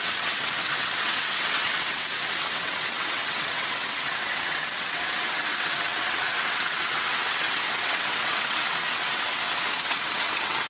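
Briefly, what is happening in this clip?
Several Märklin H0 model trains running at once on metal M-track.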